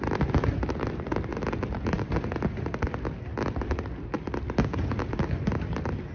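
Fireworks display going at full pace: a continuous barrage of bangs and crackles, several reports a second, with no let-up.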